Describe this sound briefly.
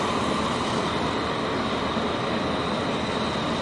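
Steady rumble of ship and tugboat engines across the harbour water, mixed with wind noise on the microphone.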